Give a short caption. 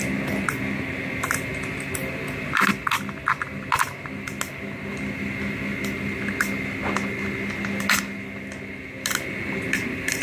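Scattered sharp clicks and taps of small plastic and metal parts as the grip panel of a Marines SP02 airsoft pistol is fitted and screwed down with a small screwdriver.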